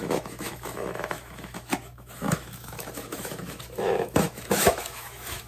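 A mug being unwrapped from its mailing package: rustling, tearing and crinkling of the wrapping with scattered clicks and knocks. It is loudest about two seconds in and again between four and five seconds.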